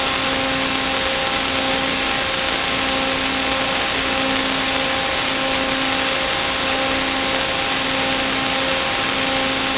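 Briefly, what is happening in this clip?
Steady electrical hum and hiss in the recording's audio line, with no other sound.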